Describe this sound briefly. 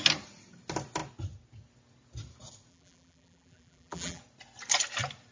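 Plastic bottle of white vinegar being handled: the cap twisted off and the bottle tipped to wet a cloth, giving a scatter of short plastic clicks and crackles with a little liquid splashing.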